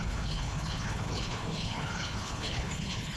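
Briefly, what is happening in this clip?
Chickens' yard ambience.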